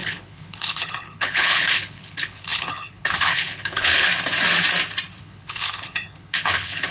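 Handfuls of dry, oven-baked bread croutons scraped off a baking tray and dropped into a salad bowl, rattling and clattering against each other in a series of irregular bursts.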